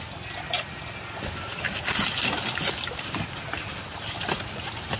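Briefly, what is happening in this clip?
Sticks of firewood being pushed and shifted in the fire under a clay wood-burning stove.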